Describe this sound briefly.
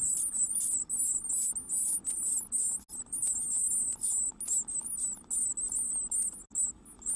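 Great tit nestlings begging.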